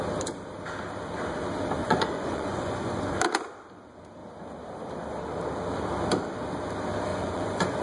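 A few scattered sharp clicks and taps from pliers and metal parts being handled while a radiator hose clamp is taken off, over a steady hiss.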